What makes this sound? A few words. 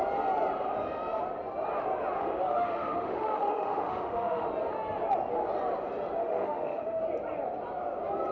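crowd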